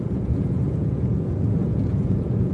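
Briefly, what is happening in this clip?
Jet airliner's engines at takeoff power, heard inside the cabin as a steady low rumble.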